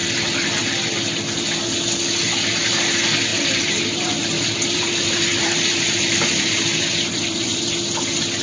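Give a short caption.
Prawns sizzling as they fry in hot oil in a stainless steel wok.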